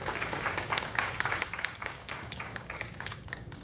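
Audience applauding: many hands clapping, building quickly at the start and thinning out to a few scattered claps near the end.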